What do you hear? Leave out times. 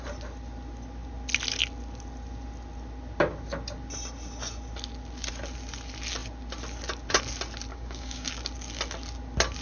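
Silicone spatula stirring and scraping crumbly glutinous rice flour dough in a stainless steel bowl.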